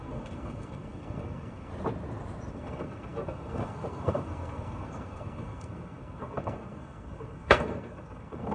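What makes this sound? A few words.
vehicle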